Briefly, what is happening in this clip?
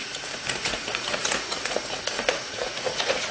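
Scattered light clicks and taps of metal spoons and utensils being handled, with low voices underneath.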